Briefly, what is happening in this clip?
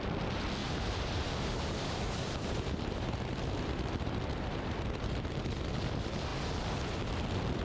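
Loud, steady wind noise from airflow rushing over the microphone of a paraglider in flight.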